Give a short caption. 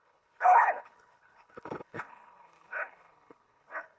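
A beagle and a larger dog growling in play as they tug a rope toy between them, with several short, loud barks scattered through.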